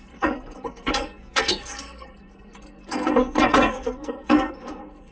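Hard plastic food dehydrator base being handled and set down on gas stove grates: separate knocks at about half a second, one second and one and a half seconds, a louder clatter of several knocks around three to four seconds in, and one more knock near the end.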